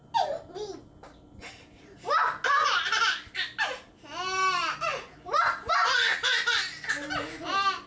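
A baby laughing hard in several bursts, with a young child's voice between them. Just before the middle there is one drawn-out voice sound that rises and falls in pitch.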